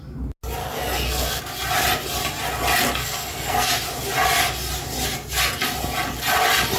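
Rubbing, rustling noise in uneven swells about once a second.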